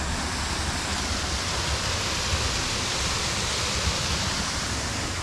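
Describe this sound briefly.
Small waterfall rushing.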